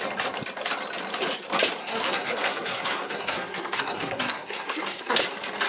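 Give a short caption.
1918 1¼ hp Baker Monitor pumping engine running and working a Beatty water pump.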